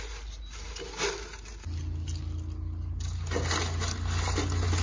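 Split firewood being stacked by hand into the steel firebox of a wood-fired kazan stove: pieces of wood knocking, clattering and scraping against each other and the metal. A steady low rumble joins about two seconds in.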